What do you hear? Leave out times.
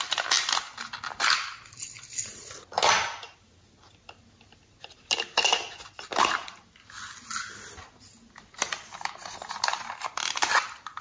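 Small plastic containers being picked up and opened, and glitter and sequins tipped into a glass baking dish of slime: a run of separate short rustles and clicks with brief gaps between them.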